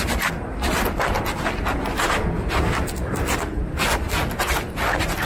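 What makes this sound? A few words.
footsteps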